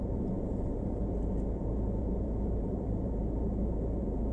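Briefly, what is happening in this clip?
Vehicle engine idling: a steady low rumble picked up by a camera mounted on the bonnet.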